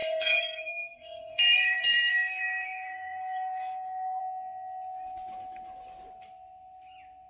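Hanging brass temple bells struck by hand: three quick rings, then two more about one and a half seconds in, with a second, slightly higher-pitched bell joining. The ringing dies away slowly.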